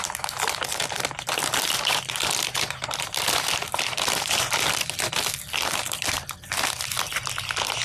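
Thin clear zip-lock plastic bag crinkling and rustling in irregular crackles as it is opened and pulled down over a small terracotta pot.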